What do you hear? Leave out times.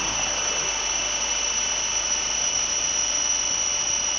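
Thunder Tiger Raptor E550 electric RC helicopter spooling up.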